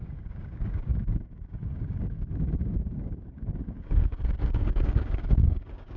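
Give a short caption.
Iseki TK538 compact tractor's diesel engine running steadily under load while pulling a plough through grassland.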